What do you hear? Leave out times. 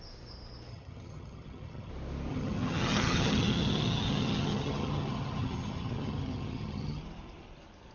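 A motor vehicle driving past on the cobbled street.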